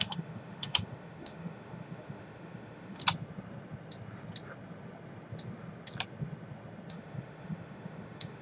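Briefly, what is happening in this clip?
Irregular, faint clicks of a computer mouse and keyboard, single or in quick pairs, over a low steady hum.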